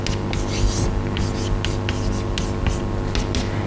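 Chalk writing on a chalkboard: a faint, irregular series of short ticks and scratches as the chalk strikes and drags across the board.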